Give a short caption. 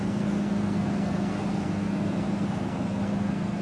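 A large boat's engines passing through the inlet.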